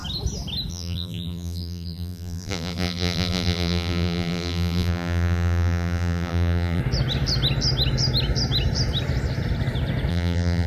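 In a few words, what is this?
bird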